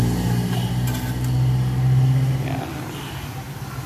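Krisbow KW1500538 bench drill's 250 W motor running with a steady low hum, which fades away about three seconds in.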